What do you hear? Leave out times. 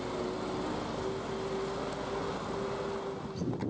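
MAN concrete mixer truck's diesel engine running as the truck drives slowly past.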